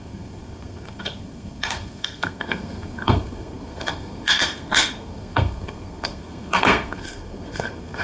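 Scattered small clicks and scrapes of a hex key turning a metal threaded insert into a plywood board, with the board handled on a cutting mat; the loudest clicks come about halfway through and again a couple of seconds later, and a short soft rustle near the end.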